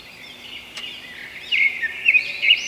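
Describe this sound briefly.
Birds chirping and singing.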